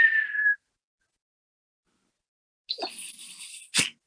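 A woman imitating the sounds of shelling with her voice: a short whistle falling slightly in pitch at the start, then a hiss from about three seconds in that ends in a sharp click.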